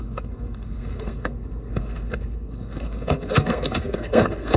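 Cardboard shipping box being opened by hand: faint scrapes and rustles at first, then a cluster of sharp cardboard snaps and scrapes in the last two seconds, the loudest just before the end.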